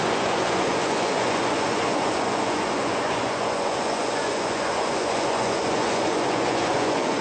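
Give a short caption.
MTR electric multiple-unit train running through an underground station without stopping.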